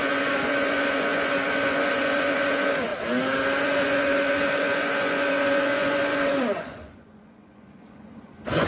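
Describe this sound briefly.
Small personal blender's motor running under load, blending coriander, green chillies and ginger with water into a liquid.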